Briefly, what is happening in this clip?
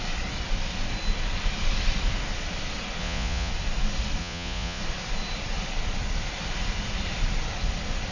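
Standing steam locomotives hissing steadily.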